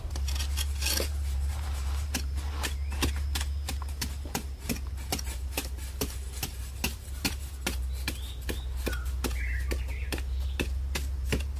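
Rapid, even tapping clicks, about four a second, over a low steady hum.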